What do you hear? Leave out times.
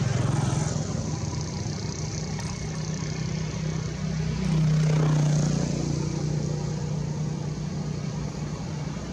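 Motor vehicles passing on a nearby road.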